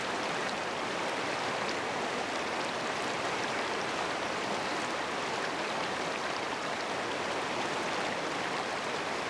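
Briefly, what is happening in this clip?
Shallow river rapids rushing over rocks, a steady wash of water heard from just above the surface, flecked with small splashes.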